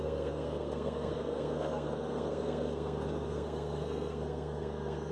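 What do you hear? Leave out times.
Steady running rumble and hum of a train heard from on board, at an open doorway as it pulls out.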